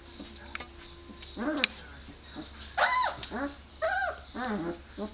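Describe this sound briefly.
Very young puppies crying.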